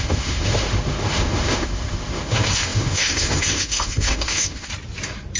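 Soft rustling of a tissue, then a bunch of keys jingling in the hand from about two and a half seconds in, with a sharp click near the end.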